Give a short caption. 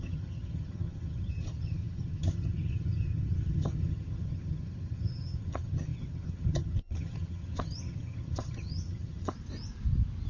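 Cleaver chopping on a round wooden chopping board.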